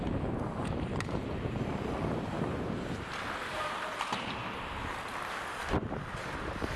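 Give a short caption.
Ice skate blades scraping and carving across rink ice, with wind rushing over a body-worn camera microphone as the wearer skates. A few sharp clacks come through.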